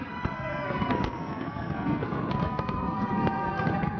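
Large fireworks display: sharp cracks of shells bursting, the loudest just after the start and about a second in, over a continuous low rumble of booms. Long steady tones are held above the bangs.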